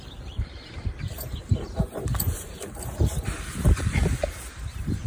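A Holstein steer moving about on grass while being led on a rope halter: irregular low thumps and shuffling, with a few brief faint animal sounds.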